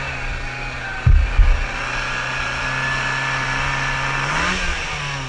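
An off-road buggy's engine runs at a steady pitch while driving over rough ground. Near the end it revs up briefly and then drops back. Two heavy thumps come about a second in.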